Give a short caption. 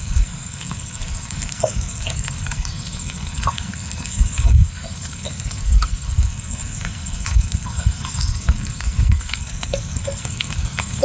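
Water lapping against the hull of a small wooden boat, with irregular soft knocks and low thumps and scattered small clicks.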